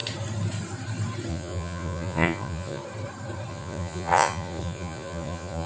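Choy sum stir-frying in a wok, with a steady low hum and sizzle under it. A spatula stirs at first, and a glass lid goes onto the wok with a clink near the middle; a second, sharper knock follows about two seconds later.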